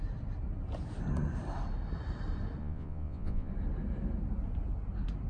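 A few short light clicks from handling and tapping a Snap-on diagnostic scan tool, over a faint steady low rumble in the bus cab.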